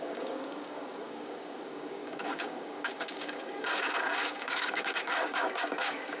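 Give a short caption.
Crinkling, rustling and peeling of vinyl transfer tape and its paper backing, handled and pressed on a plastic table.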